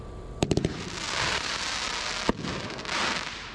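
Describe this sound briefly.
Hammer & Anvil 'Rock On' 24-shot firework cake firing.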